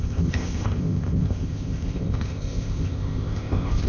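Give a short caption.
Wind rumbling on the microphone, mixed with rubbing and a few light knocks as the camera is pressed against a ski jacket's fabric.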